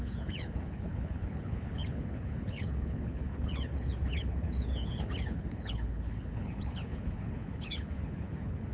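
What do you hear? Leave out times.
Smooth-coated otters chirping.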